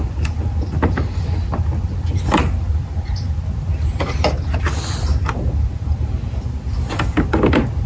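Small clicks and scrapes of a plastic interior panel tool working plastic push clips out of the top of a Jeep Wrangler JK grille, with a sharper snap about two and a half seconds in and a cluster of clicks near the end. A low steady rumble runs underneath.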